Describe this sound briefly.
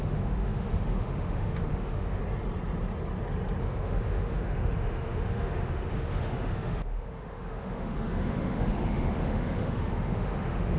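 Steady low rumble of a car's engine and tyres heard from inside the cabin as it drives slowly.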